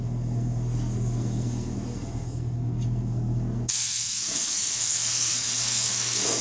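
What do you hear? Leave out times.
Gravity-feed compressed-air paint spray gun hissing as it sprays paint onto tractor sheet metal.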